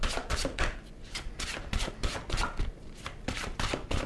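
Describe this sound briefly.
A tarot deck being shuffled by hand.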